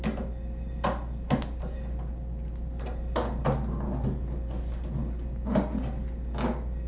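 Scattered light clicks and knocks as the steel-brace hinge of a homemade laptop is tightened with a hand tool and its cutting-board lid is handled and swung.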